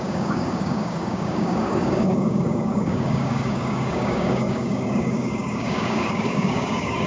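Queensland Rail New Generation Rollingstock electric train arriving at the platform: a steady rumble of wheels on rail with motor noise, and a higher whine coming in near the end.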